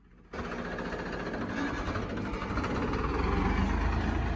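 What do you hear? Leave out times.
Farm tractor's diesel engine running steadily under load while it drags a kraha, a soil-levelling scraper blade, through the field.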